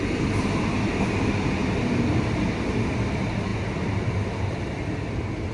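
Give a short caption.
Cologne Stadtbahn light-rail train passing on ballasted track.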